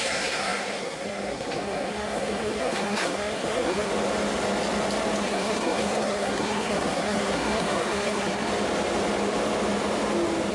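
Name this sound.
miter saw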